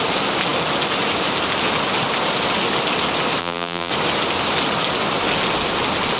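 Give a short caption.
Steady rain falling, a played-back rain-and-thunder ambience.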